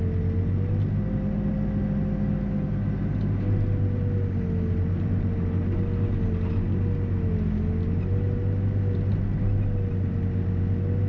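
New Holland backhoe's diesel engine running steadily under working load, with a high whine over the engine note whose pitch dips briefly a few times.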